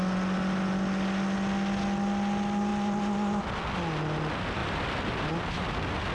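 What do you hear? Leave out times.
Toyota Starlet four-cylinder engine breathing through individual throttle bodies under load on the road.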